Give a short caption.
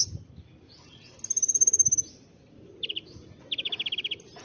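Male Van Hasselt's sunbird (kolibri ninja) singing its sharp, high 'tembakan' notes.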